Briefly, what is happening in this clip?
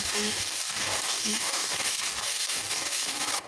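Periwinkles frying in butter in a non-stick pan.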